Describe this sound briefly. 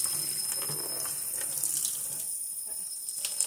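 Water running from a tap into a sink, splashing, with small knocks and clinks throughout.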